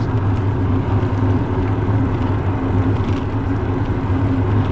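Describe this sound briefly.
Steady low rumble of wind and road noise on a bicycle-mounted action camera's microphone while riding, with no break or change.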